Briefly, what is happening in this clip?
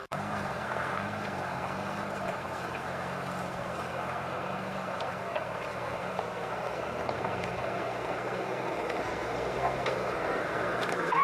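Land Rover Defender engine running at low revs as it crawls off-road over rough ground, the engine note rising and falling with the throttle.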